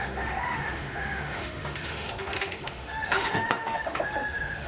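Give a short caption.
Chickens clucking.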